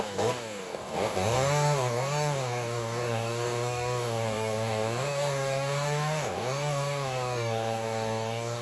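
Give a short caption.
Two-stroke chainsaw cutting through a large log, its engine pitch sagging and recovering again and again under load.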